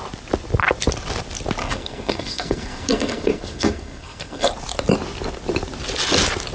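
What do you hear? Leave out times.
A person chewing and biting pizza close to a clip-on microphone: irregular crunchy bites of crust and chewing, with a few louder crunches.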